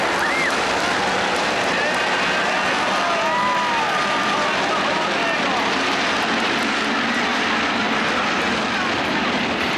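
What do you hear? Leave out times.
A pack of IMCA Hobby Stock cars running on a dirt oval, their V8 engines rising and falling in pitch as they pass through the turns, with crowd voices close by.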